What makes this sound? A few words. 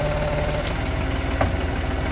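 tractor engine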